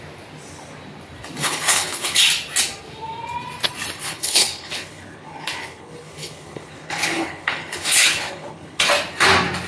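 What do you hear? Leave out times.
Ceramic wall tiles clatter and scrape on a concrete floor as they are handled, and a steel ruler is laid across a tile to mark a cut.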